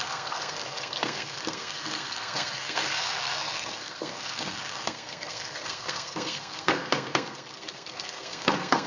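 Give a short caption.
Chicken wings sizzling in thick curry paste in a frying pan, stirred with a wooden spatula that scrapes the pan and knocks against it now and then.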